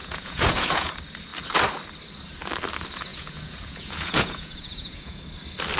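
A few separate dull thumps from someone walking on tilled soil and handling fertilizer bags, the loudest about half a second in. Insects trill faintly in the background.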